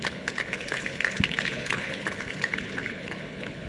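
Light, scattered audience applause of many quick, irregular claps, heard faintly and thinning out toward the end.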